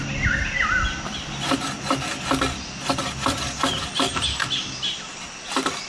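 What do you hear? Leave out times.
Hand bow saw cutting firewood: rasping saw strokes.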